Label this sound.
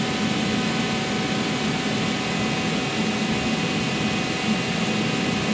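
machine hum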